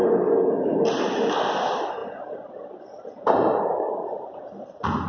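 Sharp knocks of cricket bat and ball in a large, bare hall, one past halfway and a second near the end, each followed by a short echo.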